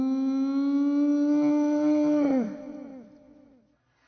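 A woman's voice holding one long, loud note, a hum or wail that creeps slowly up in pitch for about three seconds, then breaks and drops away about two and a half seconds in.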